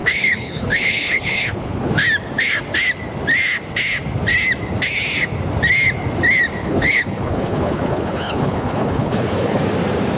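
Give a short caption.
Steady outdoor rushing noise that changes level at each cut.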